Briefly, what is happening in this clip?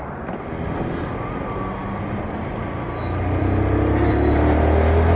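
Riding noise from a Honda CBR125 motorcycle moving in slow traffic: steady engine and road noise.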